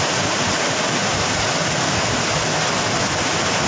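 Steady, even rushing noise with no distinct events, like flowing water.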